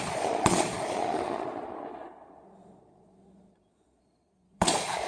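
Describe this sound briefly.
Two pairs of gunshots from a live-fire drill.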